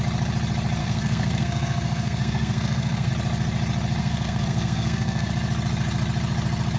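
Newly installed Ford 272 Y-block V8 with tri-power carburetors idling steadily, with an even, rapid exhaust pulse and no revving.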